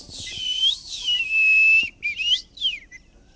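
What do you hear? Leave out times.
Rose-ringed parakeet whistling: a run of loud, high swooping whistles that dip and rise.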